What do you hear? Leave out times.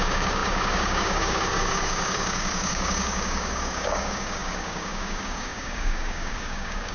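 Diesel engine of a fire engine idling close by, a steady low rumble.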